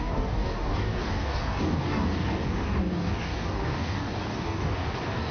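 Big Thunder Mountain Railroad mine train coaster running along its track: a steady low rumble from the wheels, with irregular clatter and rattling from the cars.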